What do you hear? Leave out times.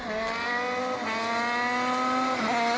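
Go-kart engines revving up and down as the karts lap the circuit, the pitch repeatedly rising and falling.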